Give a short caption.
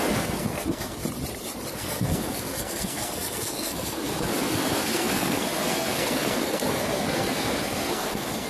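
Shallow surf washing up and back over the sand around a sand flea rake being worked through the wash, with wind on the microphone.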